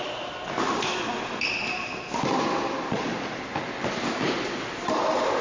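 Tennis rally on an indoor hard court: balls struck by rackets and bouncing, several sharp hits about a second apart, echoing in the hall, with a few short high squeaks.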